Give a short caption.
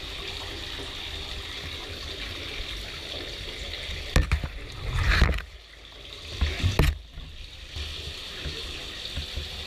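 Handheld shower spray running steadily into a bathtub, heard through a waterproof camera housing. Several knocks and thumps cut through the water noise.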